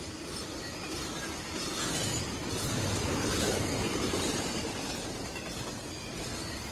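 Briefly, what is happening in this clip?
Intermodal freight train passing at track speed.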